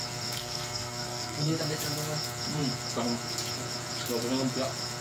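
Crickets chirping in a steady, evenly repeating high pulse, about four to five chirps a second.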